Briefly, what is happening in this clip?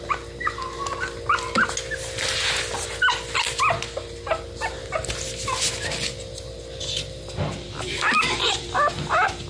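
Newborn puppies squeaking and whimpering in many short, high calls, scattered throughout, over a steady low hum.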